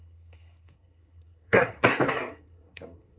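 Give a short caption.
Small plastic Lego pieces handled and snapped together by hand.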